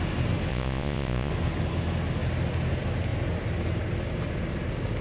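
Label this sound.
tractor engine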